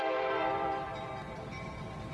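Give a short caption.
Wisconsin & Southern locomotive 702's multi-note air horn.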